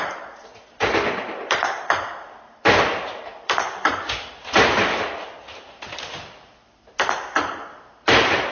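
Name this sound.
table tennis ball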